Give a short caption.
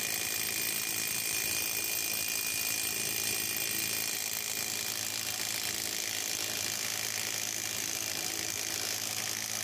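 Cordless impact wrench running continuously on the forcing screw of a ball joint puller, pressing a rust-seized ball joint out of a Subaru steering knuckle.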